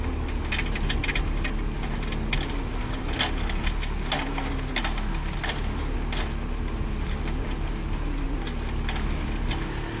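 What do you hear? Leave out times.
A sailboat's motor running steadily under way, with wind and water noise.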